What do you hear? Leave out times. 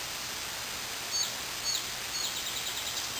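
Steady outdoor hiss.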